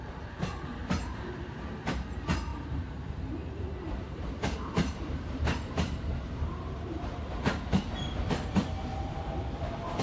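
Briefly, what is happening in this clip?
A JR West 683 series electric multiple-unit train pulling out past the platform, picking up speed. Its wheels click over the rail joints more and more often and louder, over a steady deep rumble.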